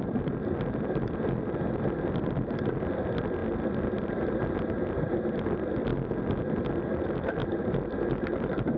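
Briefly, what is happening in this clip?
Steady wind rush on a camera microphone riding along on a road bike at speed, with the road and drivetrain noise of the bike underneath.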